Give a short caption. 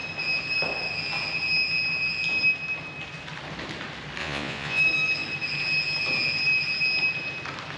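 A vehicle backing a utility trailer into a metal garage: a steady low engine hum.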